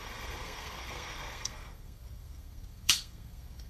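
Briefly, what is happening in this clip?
Butane torch lighter clicking alight.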